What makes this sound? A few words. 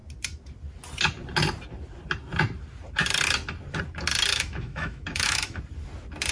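torque wrench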